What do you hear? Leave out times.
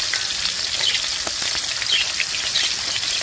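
Chicken leg quarter deep-frying in hot oil in a steel wok: a steady sizzle full of fine crackles.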